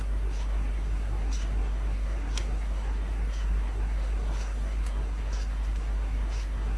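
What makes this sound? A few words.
timer tick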